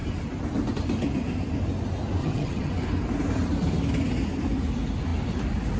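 Freight train of autorack cars rolling past: a steady, loud rumble of steel wheels on the rails.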